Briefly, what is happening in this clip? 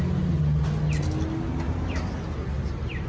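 A car passing on the street.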